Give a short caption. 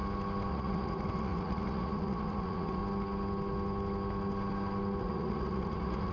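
Mosquito XE285 ultralight helicopter in cruising flight, heard from inside the cockpit: a steady engine and rotor drone with a strong low hum.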